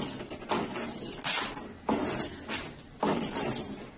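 Wooden spatula scraping and knocking against an aluminium kadai in about five separate strokes, as dry-roasted cinnamon pieces are scooped out of the pan.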